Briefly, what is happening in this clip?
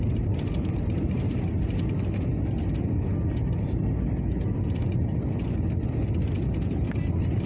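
Jet airliner cabin noise from a seat over the wing as the plane rolls along the ground: a steady, loud engine and rolling rumble with a faint high whine and small scattered clicks.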